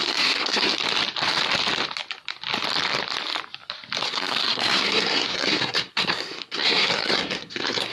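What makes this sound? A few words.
plastic packaging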